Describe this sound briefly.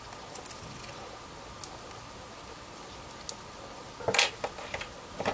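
Small metal parts handled and fitted together by hand: scattered light clicks and ticks of a screw, a perforated steel plate and small abrasive cutting discs, with a few louder knocks.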